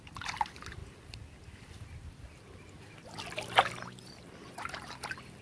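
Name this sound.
water splash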